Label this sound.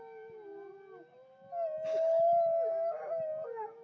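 dog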